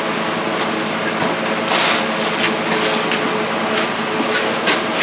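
Steady mechanical hum, with a brief rustle about one and a half seconds in and a light click about four and a half seconds in.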